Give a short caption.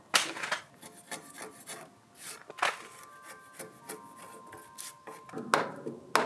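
Timber-frame joinery on an oak beam.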